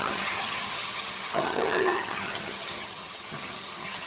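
Chicken frying and sizzling in masala in a metal pan while a metal spoon stirs and scrapes it, with one sharp knock of the spoon against the pan about one and a half seconds in. After about two seconds the stirring eases and the sizzle carries on more quietly.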